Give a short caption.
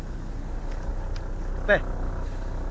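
A boat engine running steadily with a low, even drone.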